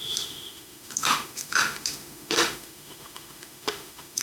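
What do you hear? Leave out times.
Eagle-brand slate pencils being bitten and chewed: sharp, irregular crunches, with a few loud snaps among softer crunching.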